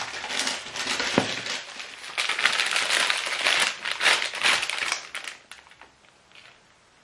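Plastic bag of dried pasta crinkling and rustling as it is handled, with a single sharp knock about a quarter of the way in. The crinkling stops about five and a half seconds in.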